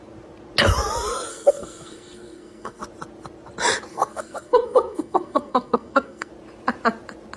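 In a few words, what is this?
laughter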